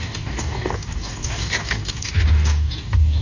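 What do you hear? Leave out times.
Asian elephants walking on a dirt track and through grass: scattered soft footfalls and rustling.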